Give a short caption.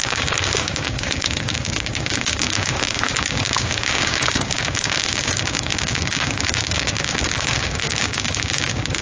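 Open wood campfire crackling steadily, a dense run of small snaps with a few louder pops scattered through.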